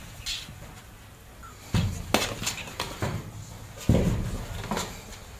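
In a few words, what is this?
knocks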